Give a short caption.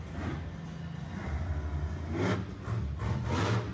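Monster truck's big V8 engine running and revving hard in an open arena: a steady low drone broken by repeated sharp, loud bursts as the throttle is stabbed.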